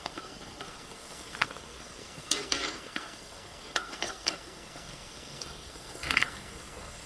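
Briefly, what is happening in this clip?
Cassava pieces sizzling in hot oil in a steel wok, with a metal spatula scraping and knocking against the pan about a dozen times at irregular intervals as the pieces are stirred and lifted out.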